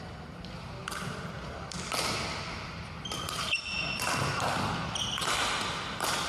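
Badminton play in a large echoing sports hall: a series of sharp racket strikes on the shuttlecock, roughly one every second, with a brief sneaker squeak on the court floor, the loudest moment, a little past halfway.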